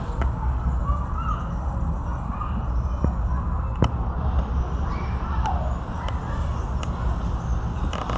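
Outdoor ambience: a steady low rumble with faint, distant wavering calls and a sharp click about three and a half seconds in.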